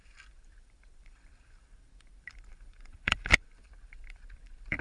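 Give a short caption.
Paddling a kayak: the paddle blades dip and swish through the water steadily.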